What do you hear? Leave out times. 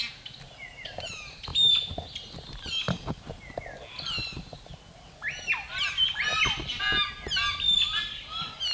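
Many birds calling over one another: dense chirps, short pitch-sweeping calls and honking calls.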